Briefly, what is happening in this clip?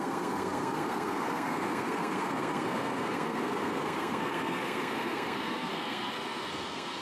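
Ocean surf breaking and washing up a sand-and-pebble beach.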